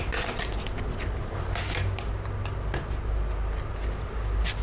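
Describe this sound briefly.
A deck of cards being shuffled by hand.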